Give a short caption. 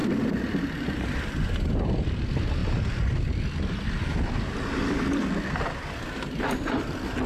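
Wind buffeting the action camera's microphone as a YT Capra Uncaged 9 mountain bike rolls downhill, its tyres rumbling over wooden boardwalk planks and later over dirt. Scattered sharp clicks and knocks from the bike over the bumps.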